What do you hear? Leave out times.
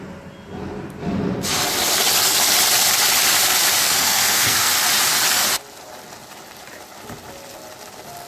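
Wet spice paste of ginger, green chilli, onion, garlic and yogurt hitting hot mustard oil with a fried whole-spice tempering in a kadai.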